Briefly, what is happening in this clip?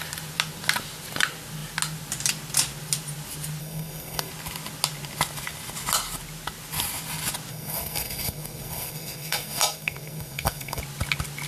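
Sharp clicks and taps of plastic cosmetic packaging handled over a plastic tray: a dropper bottle of liquid highlighter and an eyeshadow compact.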